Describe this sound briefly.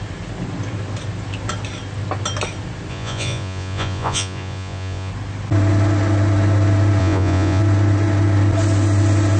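Metal spoon clinking and tapping against small glass bowls as a sauce is poured and stirred, in short irregular clinks.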